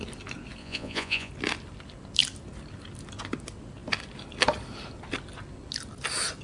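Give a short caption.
A person chewing and biting fried chicken, with many short, sharp mouth clicks and bites.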